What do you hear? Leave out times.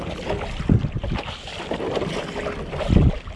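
Gusty wind buffeting the microphone, over the splash of paddle strokes and water slapping against a stand-up paddleboard. It comes in uneven rumbles and splashes with no steady rhythm.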